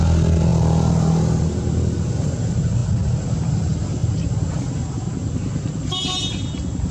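A steady low engine hum from a motor vehicle running, with one brief high-pitched sound about six seconds in.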